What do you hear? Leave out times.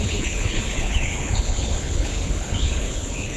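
Rural outdoor ambience: a steady high-pitched insect drone with frequent short bird chirps.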